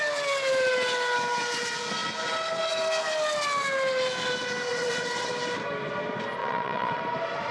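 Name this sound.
racing car engine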